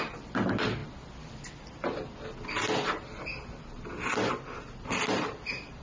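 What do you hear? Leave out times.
Hands stroking and pressing the combed cotton macrame cord fringe flat on a tabletop.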